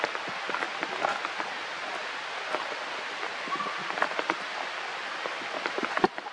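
Raindrops pattering and dripping onto leaves and ground, an even hiss dotted with irregular drop ticks, with one sharper tick a little past six seconds.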